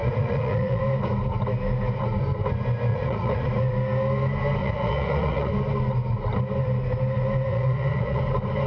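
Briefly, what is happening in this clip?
Mazda RX3's rotary engine, loud inside the stripped race cabin, its revs rising and falling over and over as the car is driven hard through an autocross course.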